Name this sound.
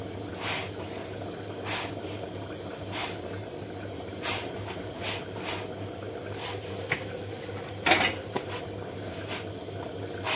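tawa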